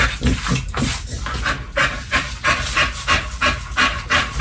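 A dog panting quickly with its mouth open, about three short breaths a second.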